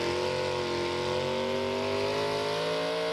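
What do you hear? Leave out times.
Modified 4x4 pulling truck's engine making a full pull.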